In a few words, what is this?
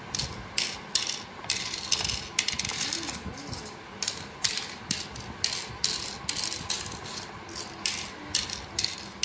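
cowrie shells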